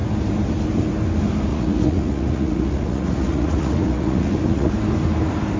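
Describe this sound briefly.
Volvo Wright Gemini double-decker bus cruising at a steady speed, heard from the upper deck: a constant engine drone with a steady hum over tyre and road rumble.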